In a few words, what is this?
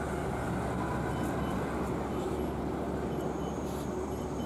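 bus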